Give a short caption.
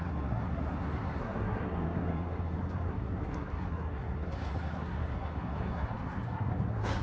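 Kawasaki KLX 140 dirt bike's single-cylinder four-stroke engine running while being ridden, its pitch rising and falling as the throttle is opened and eased off.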